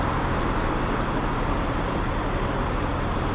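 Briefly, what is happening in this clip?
Narrowboat's diesel engine running steadily under way.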